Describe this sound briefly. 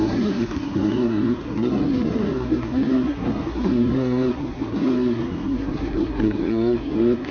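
Dual-sport motorcycle engine being ridden, its pitch rising and falling constantly as the throttle is opened and closed.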